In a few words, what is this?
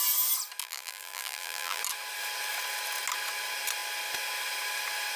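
miter saw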